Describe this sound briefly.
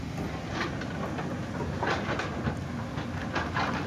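JCB crawler excavator's diesel engine running steadily under load as its bucket digs and scrapes into a rocky slope, with many sharp knocks and clatters of rock and stones breaking loose and tumbling down.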